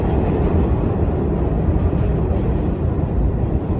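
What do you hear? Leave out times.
Subway train running through the station, a steady loud rumble with rattling.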